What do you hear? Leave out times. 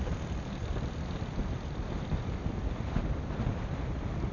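Wind buffeting a moving camera's microphone.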